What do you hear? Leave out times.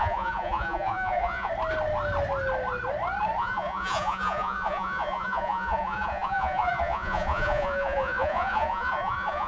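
Fire engine sirens running together.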